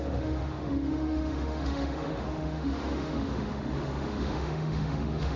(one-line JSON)
{"title": "Riesaer Str., Dresden, Deutschland - Kältekonzert", "date": "2014-01-25 22:02:00", "description": "Window panes in former print shop vibrate during a concert by Jacob korn", "latitude": "51.08", "longitude": "13.73", "altitude": "116", "timezone": "Europe/Berlin"}